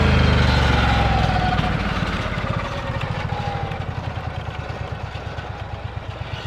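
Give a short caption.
Lucas swing-blade sawmill's engine running at a low idle, with three sharp knocks of sawn boards being stacked.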